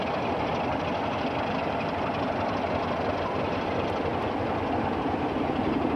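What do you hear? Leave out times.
Diesel-hauled ballast train passing close by: Class 33 locomotives' engines running over a steady rumble of the train, with the wheels clattering over the rail joints.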